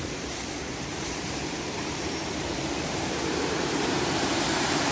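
Whitewater stream rushing over boulders below a bridge: a steady rush of water noise that grows a little louder.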